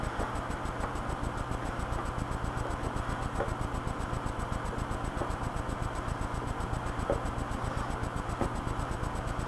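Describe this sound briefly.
Steady background hiss of a low-grade microphone, with a few faint, scattered clicks and rustles.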